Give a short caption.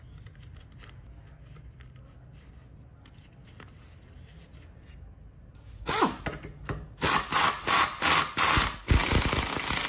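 Rapid, repeated impacts from a workshop tool in short bursts.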